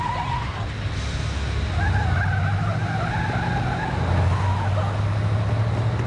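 SUV engine running hard as the vehicle pulls away, with tyres squealing from about two seconds in until about five seconds in.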